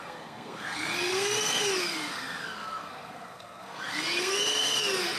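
Handheld vacuum cleaner running over a rug, its motor whine gliding up and down in pitch in slow swells: it rises for about a second, then falls for about two, twice over.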